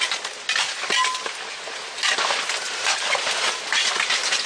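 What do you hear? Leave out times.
Irregular crunching and clinking of broken ice chips and loose scree under a caver's knees, boots and gear as he shifts and crawls over them, many small sharp knocks with no steady rhythm.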